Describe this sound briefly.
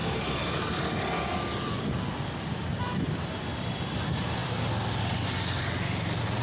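Street traffic.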